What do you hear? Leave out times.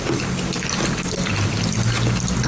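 A person chewing a mouthful of gnocchi with the mouth closed: faint, soft chewing with small wet mouth clicks.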